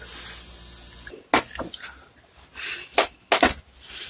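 Handling noise: a few sharp, separate clicks and knocks as the homemade air rifle and its air tank are moved about, three of them in quick succession near the end, over a faint steady hum.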